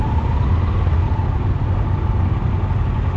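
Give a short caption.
Dense street traffic of motorbikes and auto-rickshaw tuk-tuks, heard from among it while moving: steady low engine and road noise throughout.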